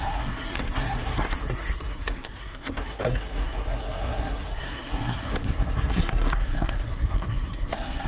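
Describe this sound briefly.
E-bike motor whining, its pitch rising and falling with speed and cutting out now and then, over a steady rumble of wind and tyres. Sharp clicks and rattles from the bike going over bumps.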